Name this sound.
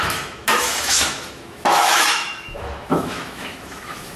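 plastering trowel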